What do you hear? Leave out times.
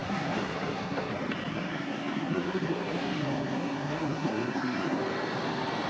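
Steady city street traffic noise from passing road vehicles.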